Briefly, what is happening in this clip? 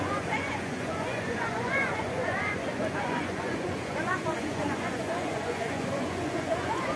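Many people talking and calling out at once over the steady rush of falling hot-spring water at a crowded bathing pool.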